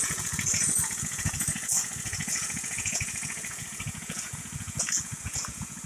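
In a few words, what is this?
small engine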